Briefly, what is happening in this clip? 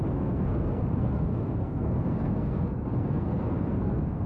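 Strong wind buffeting the microphone: a loud, steady rumble with no break.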